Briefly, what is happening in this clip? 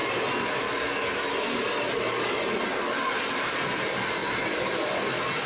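Handheld hair dryer running steadily, with a faint steady whine from its motor.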